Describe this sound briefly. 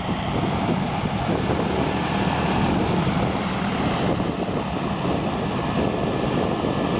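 Beechcraft B200 Super King Air's twin PT6A turboprop engines running at taxi power.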